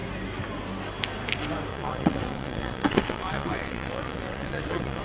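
Ambience of a large sports hall during a fencing bout: murmured voices with a few sharp knocks and thuds in the middle.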